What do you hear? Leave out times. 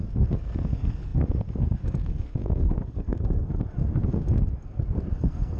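Mountain bike riding fast over rough ground with a dense rumble and many small knocks and rattles, first on a gravel path and later on brick paving.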